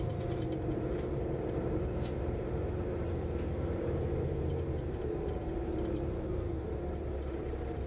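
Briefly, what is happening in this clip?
Interior of a Mercedes-Benz Citaro single-deck bus on the move: the diesel engine and ZF automatic gearbox running under a steady road rumble, the engine note rising and falling several times as the bus speeds up and eases off.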